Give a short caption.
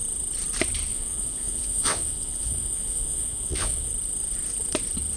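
Night insects, crickets, trilling steadily at a high pitch.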